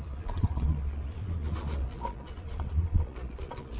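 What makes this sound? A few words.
bird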